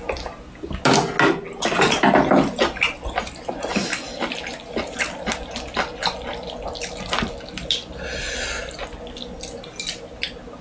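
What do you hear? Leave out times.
A man eating spicy ramyeon noodles in seaweed soup: wet chewing and frequent small clicks of chopsticks on a bowl.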